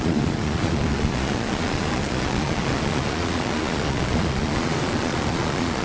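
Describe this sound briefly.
Surf breaking on a sandy beach, a steady rush of waves mixed with wind buffeting the microphone.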